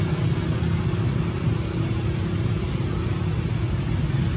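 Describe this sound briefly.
Steady low rumble of outdoor background noise.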